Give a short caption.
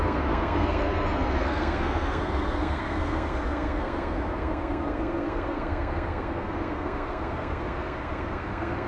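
Boeing 787-8 airliner's turbofan engines spooling up for take-off.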